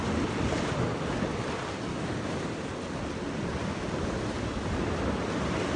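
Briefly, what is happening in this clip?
Sea waves washing and breaking against the shore rocks, a continuous surf wash with louder splashes now and then.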